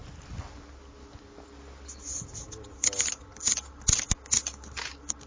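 A quick, irregular run of sharp clicks and rustles, starting about three seconds in and stopping a couple of seconds later, over a low steady hum.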